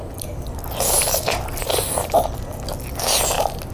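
Close-miked eating: biting and chewing curried meat on the bone with rice, heard as short bursts of mouth noise, the loudest about a second in and again just past three seconds, with small clicks between.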